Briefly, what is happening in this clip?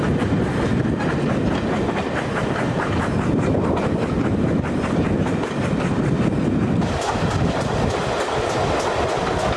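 Railway carriage running along the line, its wheels clicking over the rail joints in a steady rhythm, heard through an open carriage window.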